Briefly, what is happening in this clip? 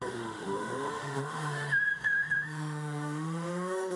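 Fiat Seicento rally car's engine at high revs, the pitch rising and falling through gear changes as it passes close by.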